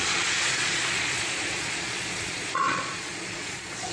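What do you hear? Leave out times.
Onions and ginger-garlic masala paste sizzling in a frying pan while a spatula stirs them.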